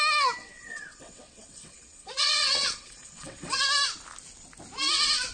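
Goat kids bleating: four high, quavering bleats with pauses between them.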